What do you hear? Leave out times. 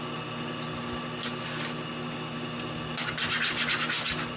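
Plastic stylus scratching and tapping on a toy magnetic drawing board.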